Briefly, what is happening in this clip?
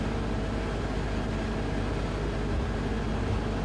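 Steady mechanical drone of fire appliance engines and pumps running.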